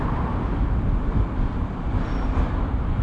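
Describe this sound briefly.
Road traffic noise from passing cars, heard while cycling, with wind rumbling on the microphone.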